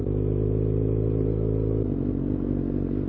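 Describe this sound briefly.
Suzuki GSX-R600 inline-four engine running at low revs as the bike rolls slowly.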